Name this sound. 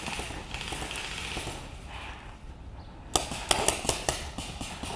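paintball marker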